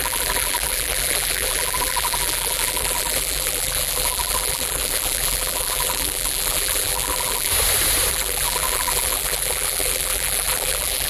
Beitou, Taipei - Environmental sounds
Morning in the mountains, Sony PCM D50 + Soundman OKM II
北投區, 台北市 (Taipei City), 中華民國